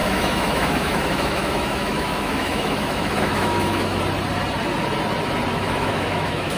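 Fire engine's engine idling steadily.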